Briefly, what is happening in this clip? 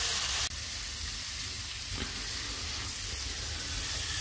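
Honey-glazed squirrel sizzling in a hot ridged grill pan, a steady frying hiss.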